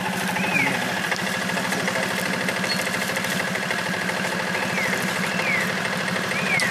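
An engine idling steadily, with a fast, even low pulse. About four short, high chirps, each rising then falling, sound above it, two of them close together past the middle.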